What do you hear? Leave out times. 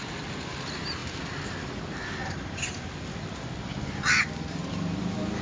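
Roadside outdoor ambience with a steady low traffic rumble and a few short, sharp calls.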